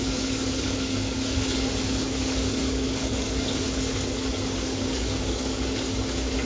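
A steady low hum over a faint even hiss, unchanging throughout: background room tone with no distinct event.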